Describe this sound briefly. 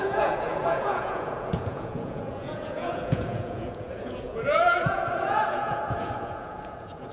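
Players shouting and calling to each other, echoing in a large indoor sports hall, with the sharp thud of a soccer ball being kicked now and then.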